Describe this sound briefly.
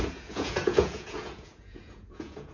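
Scissors cutting open the taped seams of a small cardboard box, with cardboard rustling and scattered, irregular clicks and knocks as the box is handled.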